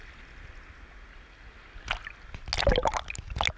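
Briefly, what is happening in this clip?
Seawater sloshing and splashing against a waterproof action camera held at the surface, with sharp clicks and splashes as small waves hit the housing.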